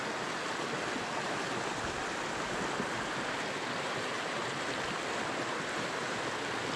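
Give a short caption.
A fast mountain creek rushing over rocks in whitewater, heard close up as a steady, even roar of water.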